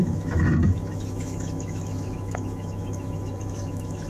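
Water splashing and dripping in a shower pan as hands wash a small wet puppy, with two short splashes in the first second, then a low steady hum underneath.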